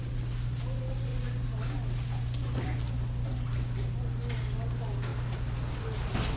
vancouver - east georgia street - chin. market
in a chinese supermarket in china town
soundmap international
social ambiences/ listen to the people - in & outdoor nearfield recordings